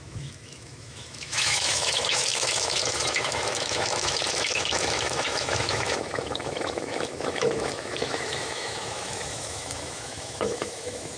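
Hot oil sizzling and crackling as a batter-topped naan goes into it for deep-frying. It starts suddenly about a second in and slowly dies down, with a couple of light clicks near the end.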